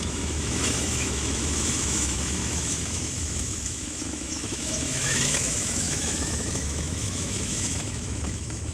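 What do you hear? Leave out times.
Engine and tyre noise heard from inside a moving car on a wet road, a steady low rumble.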